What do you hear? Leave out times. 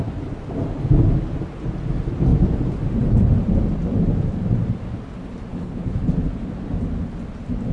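Thunderstorm with steady rain.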